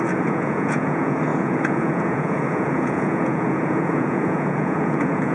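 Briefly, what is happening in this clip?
Steady cabin noise inside an Airbus A320 on the ground: the engines idling and the air conditioning running as an even roar with a faint low hum.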